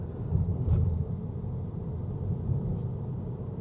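Tyre and road noise heard from inside the cabin of a Tesla Model 3 travelling at about 65 km/h: a steady low rumble.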